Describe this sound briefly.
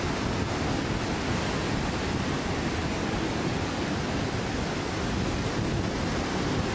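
Steady rush of ocean surf and wind, an unbroken wash of noise.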